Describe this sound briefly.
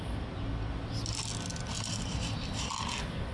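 A cat eating dry kibble close by, with scattered crunches and clicks as it bites and chews the pieces.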